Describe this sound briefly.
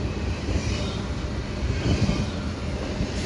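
Freight cars of a fast freight train rolling past close by: a steady loud rumble of steel wheels on rail, with rattling and scattered sharper clacks.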